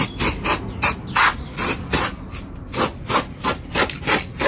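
Aerosol can of zinc-rich weld-through primer sprayed in many short bursts, hissing on and off about three times a second.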